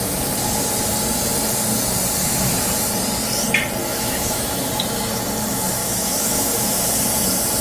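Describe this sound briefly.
Bath bomb fizzing in a basin of water, a faint steady hiss.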